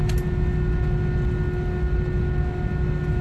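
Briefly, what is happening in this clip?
Inside the cabin of an Airbus A319-132 airliner taxiing after landing: the steady low rumble and constant hum of its IAE V2500 engines at idle.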